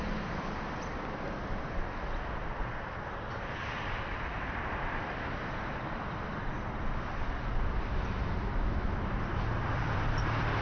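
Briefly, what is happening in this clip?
Passing road traffic, city buses among cars and trucks.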